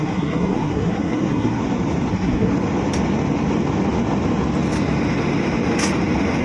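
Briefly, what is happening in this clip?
Steady jet-engine and rolling noise of a Jeju Air Boeing 737 taxiing at low thrust, heard inside the cabin at a window seat over the wing. The level stays even throughout, with no rise of takeoff power.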